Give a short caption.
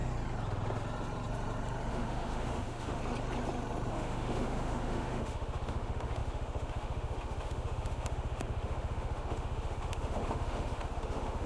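A motorcycle engine running steadily while the bike is ridden, its pitch shifting a little with the throttle, with scattered clicks and knocks over it.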